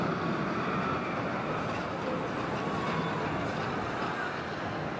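Steady outdoor background noise: an even rushing noise with a murmur of many voices in a crowd.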